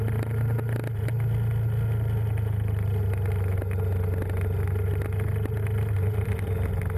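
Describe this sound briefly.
Yamaha Vmax 1700's V4 engine running under way, heard from on board the moving motorcycle as a loud, steady low drone. The pitch rises and falls gently with the throttle, and the engine eases off briefly a few times.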